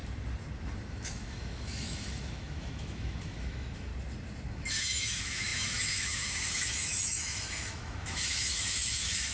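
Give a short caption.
Double-stack intermodal train's well cars rolling past, a steady low rumble of steel wheels on rail.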